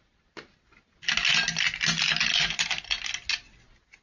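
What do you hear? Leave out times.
Small plastic dolls and their clip-on plastic dresses handled in a bowl: repeated bursts of rattling and clicking, some of them fast, even runs of sharp clicks, with short quiet gaps between.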